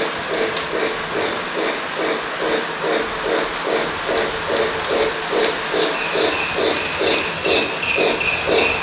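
Lionel O-gauge model steam locomotive chuffing steadily, a little under three chuffs a second, over the steady rolling noise of the train on its track.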